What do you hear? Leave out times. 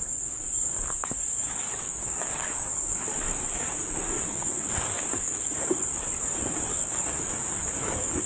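Steady high-pitched drone of insects in riverside vegetation, unbroken throughout.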